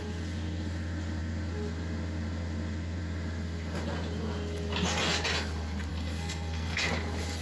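Small excavator's diesel engine running with a steady low drone, overlaid by a few sharp clatters about five seconds in and again near the end.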